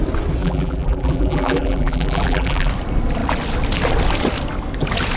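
Water sloshing and splashing against a boat hull as a small hooked blackfin tuna thrashes at the surface, over a steady low rumble, with a few faint sharp clicks scattered through.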